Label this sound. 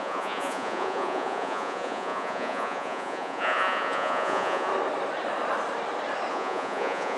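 dog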